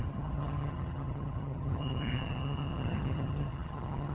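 Steady low rumble of a heavy vehicle running nearby, with a brief high-pitched squeal about two seconds in that lasts about a second.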